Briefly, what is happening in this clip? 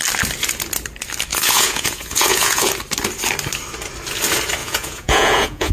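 Plastic wrapper of a baseball card pack being torn open and crinkled in the hands, with irregular rustling and crackling as the cards are pulled out.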